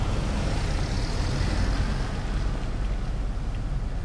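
Road traffic heard from inside a car: a steady low rumble and tyre noise from vehicles passing in the next lane.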